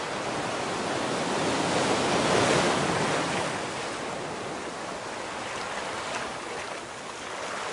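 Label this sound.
ocean waves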